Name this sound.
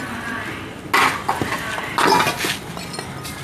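clinking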